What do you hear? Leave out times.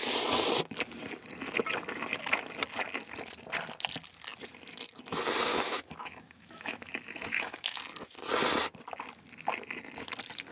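Close-miked slurping of chewy, spicy jjolmyeon noodles.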